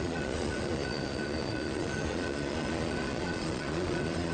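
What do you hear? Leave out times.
BNSF intermodal freight train's cars passing close by, a steady rumble and clatter of wheels on rail. High wheel squeal comes and goes over it.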